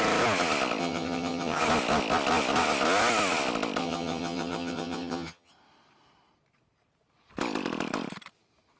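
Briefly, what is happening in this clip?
A small two-stroke top-handle chainsaw engine, an Echo CS2511T, running on its first start after being rebuilt. It runs at high revs.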